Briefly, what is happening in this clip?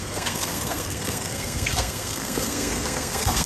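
Steady rain falling and pattering on hard surfaces, with scattered faint drips.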